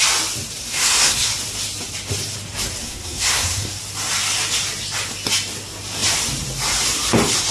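Plastic bags rustling and crinkling in repeated bursts as they are handled and pushed down into a cardboard box, with one sharp click near the end.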